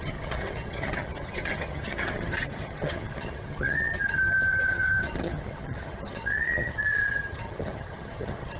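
A key working a front-door lock and the door clicking open, then two long whistled notes, each sweeping up quickly and then held, falling slightly.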